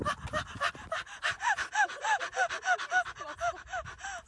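A woman laughing hard in a rapid run of high-pitched squeals, about three to four a second, with gasping breaths between them.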